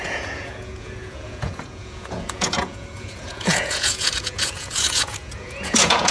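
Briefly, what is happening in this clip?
Rag-and-hand cleaning of a corroded battery cable terminal.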